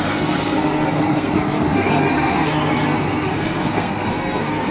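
Komatsu PC200 hydraulic excavator's diesel engine running steadily as the machine moves through shallow water, with a low even hum under a steady hiss.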